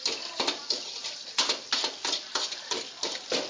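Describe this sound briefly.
Long metal spatula scraping and clanking against a steel wok in quick repeated strokes, stir-frying chopped vegetables and meat over a steady sizzle.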